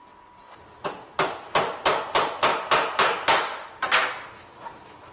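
Claw hammer driving nails through plywood into a wooden lid frame: a quick run of about ten sharp blows, roughly three a second, starting about a second in.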